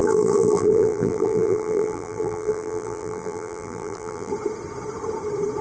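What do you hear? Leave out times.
Underwater sound heard muffled through the camera.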